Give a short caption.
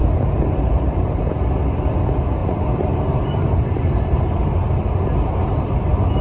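Passenger train in motion, heard from inside the carriage: a steady, low rumble of the wheels and running gear on the track.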